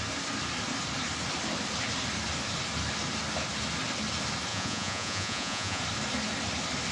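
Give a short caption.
Bathtub spout running full into the tub, water pouring and splashing onto the tub floor as it rinses debris toward the drain.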